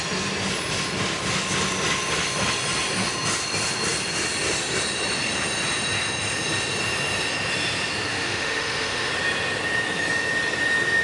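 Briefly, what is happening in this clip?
Freight train cars rolling past close by.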